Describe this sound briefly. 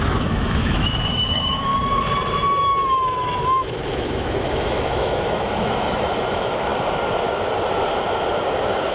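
Peppercorn A1 steam locomotive 60163 Tornado passing at speed with a long train.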